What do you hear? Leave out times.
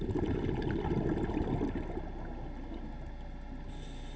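Scuba diver breathing through a regulator underwater: a short hiss on each inhale and a rumbling burst of exhaust bubbles on each exhale, about four breaths, over a steady low hum.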